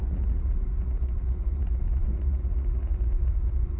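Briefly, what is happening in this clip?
Passenger train running, heard from inside the carriage: a steady low rumble with a constant hum over it.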